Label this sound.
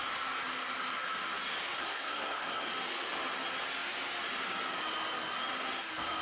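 power tool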